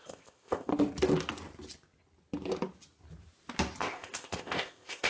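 A Shiba Inu mouthing and biting an empty 2-litre plastic water bottle: the plastic crackles and clicks in irregular bursts, loudest about a second in.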